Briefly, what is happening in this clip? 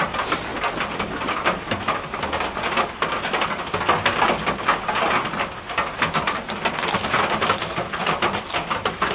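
Steady rain falling on a tin roof, the drops ticking densely and evenly.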